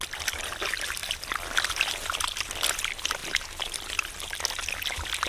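Many catfish thrashing in a shallow trickle of muddy water, a dense, irregular run of small wet splashes and slaps.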